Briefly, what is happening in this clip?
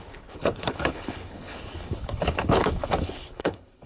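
Hand work at a car battery: knocks, clicks and plastic scrapes as the battery and its plastic cover are fitted.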